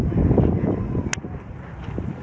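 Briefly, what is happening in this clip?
Wind buffeting the camera microphone in uneven gusts, a low rumbling roar that swells and drops.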